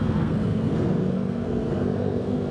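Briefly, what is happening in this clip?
Steady road traffic noise.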